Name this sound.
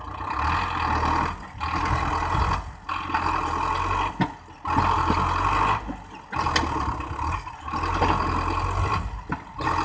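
tractor engine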